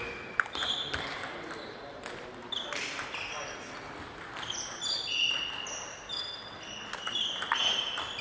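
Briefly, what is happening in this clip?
Table tennis ball being played in rallies: short sharp pings and clicks as it strikes the bats and the table, coming in irregular runs throughout.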